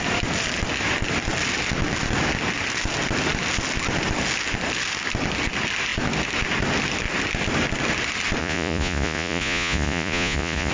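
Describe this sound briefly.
Fireworks going off without a break: aerial shells bursting overhead in a dense run of bangs and crackles.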